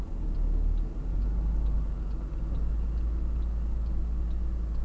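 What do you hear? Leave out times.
Truck engine running at low speed, heard from inside the cab, a steady low rumble with a few faint knocks as it rolls along a dirt road.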